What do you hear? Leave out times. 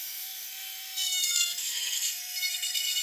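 High-speed handheld rotary tool with a small orange grinding stone running with a steady high whine. Its pitch dips briefly each time the stone is pressed into the work, several times over.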